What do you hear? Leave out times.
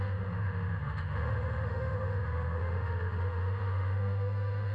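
Slingshot race car's engine running hard, heard on board.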